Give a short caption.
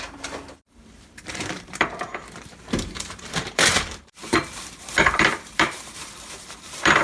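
Chef's knife slicing peeled garlic cloves on a wooden cutting board.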